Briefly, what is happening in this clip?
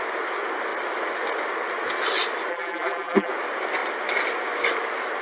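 A paper towel rubbing and rustling against a clear plastic container as it is wiped dry.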